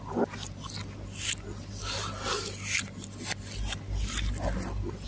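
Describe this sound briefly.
Close-miked eating sounds: sticky clicks and squelches of fingers working through fried rice and chickpea curry, with wet chewing.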